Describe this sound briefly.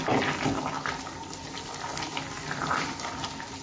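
Pan of chana dal curry simmering and bubbling.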